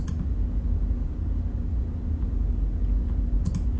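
Computer mouse clicking: a quick double click just after the start and another near the end, over a faint low hum.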